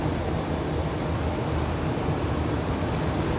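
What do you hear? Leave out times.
Freight cars of a long Union Pacific manifest train rolling past at speed: a steady rumble and rattle of steel wheels on rail.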